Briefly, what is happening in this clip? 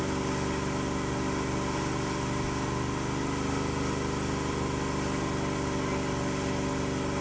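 Towing boat's inboard engine running at a steady speed, a constant drone that does not change pitch, with the rush of the churning wake behind the boat.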